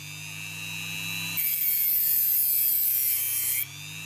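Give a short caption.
Handheld rotary tool with a cut-off disc cutting a small plastic piece.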